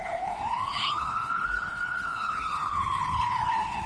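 A siren wailing in a slow cycle: its pitch falls, climbs back up about half a second in, holds briefly, then falls slowly again.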